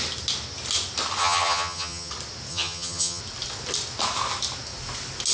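White chocolate being broken by hand into small pieces over a bowl: faint, irregular snaps and clicks with soft rustling, and a sharper click near the end.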